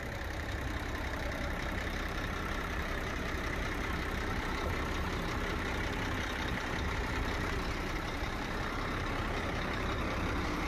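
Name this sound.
truck engine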